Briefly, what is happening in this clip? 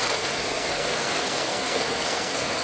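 Heavy rain falling in a steady hiss.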